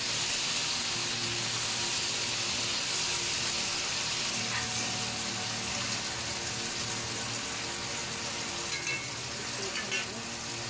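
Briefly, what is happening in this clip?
Diamond-cut dhoka, Bengali lentil cakes, deep-frying in hot oil in a kadai: a steady sizzle and bubbling.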